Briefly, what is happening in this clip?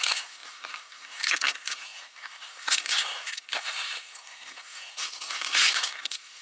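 Duck decoys being pulled from a bag and tossed one after another onto a pond: repeated rustling of the bag and dry grass.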